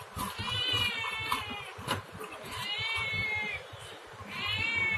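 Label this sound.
cat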